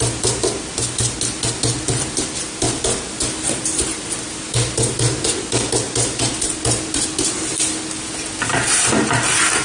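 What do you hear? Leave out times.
Kitchen dish sponge, scouring side down, dabbed with paint over and over onto thin paper on a wooden table.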